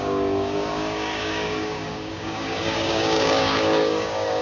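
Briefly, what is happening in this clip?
Dodge Challenger SRT8's 392 HEMI V8, fitted with long-tube headers and a Borla ATAK exhaust, revving hard through donuts with tyres squealing.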